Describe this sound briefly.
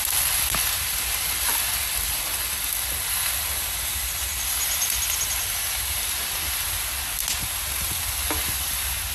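Food frying in a pan.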